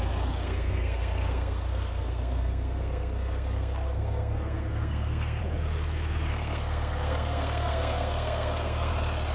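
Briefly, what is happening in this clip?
Case IH 845 XL tractor's diesel engine running steadily, pulling on a cable hooked to a tree stump to tear it out by the roots.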